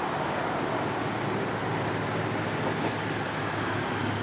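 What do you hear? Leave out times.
Steady outdoor background rush with no distinct animal calls.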